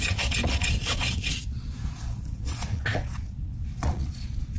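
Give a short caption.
Rapid back-and-forth scrubbing and rubbing on the metal housing of an old GE bench grinder as its exterior is cleaned, with a few short pauses and a couple of sharp knocks.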